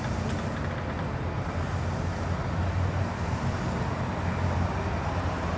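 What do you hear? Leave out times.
Fire engines running steadily: an even low rumble with a few faint ticks above it.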